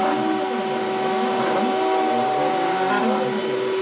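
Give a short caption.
Hobby CNC router cutting into cardboard: the rotary-tool spindle runs with a steady whine while the stepper motors' hum rises and falls in pitch over and over as the machine speeds up and slows down along each stroke of the letters.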